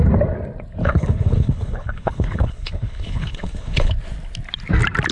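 Water splashing and sloshing around the microphone, with irregular sharp knocks and clicks over a low rumble.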